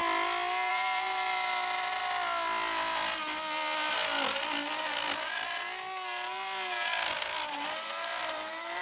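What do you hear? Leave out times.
Einhell TP-RO 18 Li BL cordless brushless router in its plunge base, on speed setting 6 with a 16 mm carbide router bit, milling freehand grooves into pine: a high motor whine that sags and wavers in pitch as the bit bites.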